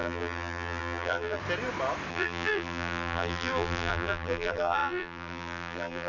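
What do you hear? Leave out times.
A man speaking over street traffic noise.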